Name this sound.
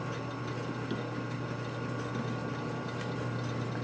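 metal lathe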